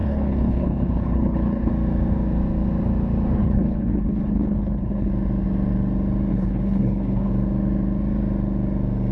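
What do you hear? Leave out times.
Polaris Sportsman XP 1000 ATV's twin-cylinder engine through its stock exhaust, running steadily at trail speed with small rises and falls in throttle.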